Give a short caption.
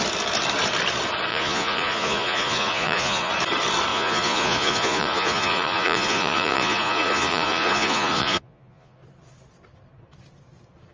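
Electric hand mixer running steadily, its beaters whirring through thick cake batter in a stainless steel bowl.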